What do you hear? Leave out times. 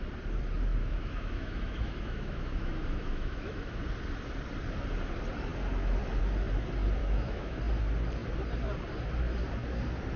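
Outdoor city street ambience: road traffic going by.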